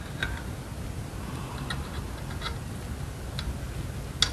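A few faint, scattered small clicks and ticks as gloved hands handle and seat greased metal gears in an airsoft AEG gearbox shell, the sharpest click near the end.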